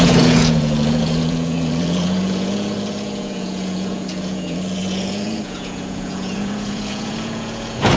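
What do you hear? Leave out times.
Scattered small knocks and clatters as the cab of a modified GMC M211 military cargo truck is climbed into.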